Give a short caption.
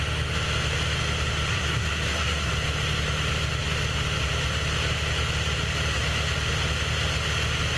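Aircraft propeller engine running steadily in flight, a constant drone with rushing air noise.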